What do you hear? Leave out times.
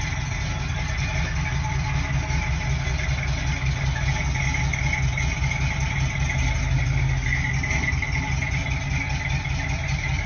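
The 1957 Galileo Special's engine running steadily at idle as the car creeps along.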